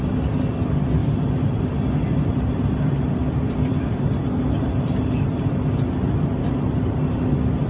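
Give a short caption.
Steady cabin noise of a Bombardier CRJ-700 climbing after take-off: its rear-mounted GE CF34 turbofans and the airflow make a constant low rumble with a steady hum through it.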